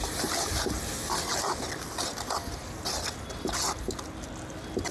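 Steel ladle scraping and clinking irregularly against a black iron kadai as thick ground coconut paste is stirred into onion-tomato masala.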